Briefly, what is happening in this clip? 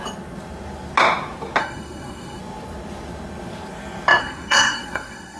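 A serving utensil clinking against dishes as food is dished up.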